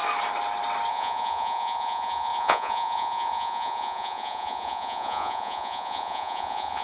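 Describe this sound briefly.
Vintage South Bend 14-1/2" lathe running under power, a steady mechanical whine with rattling from its drive and gearing.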